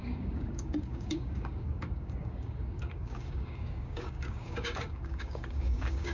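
Light scattered clicks and taps from a metal gallon paint can and its wire handle as paint is poured from it into a plastic-lined bucket, over a low steady rumble.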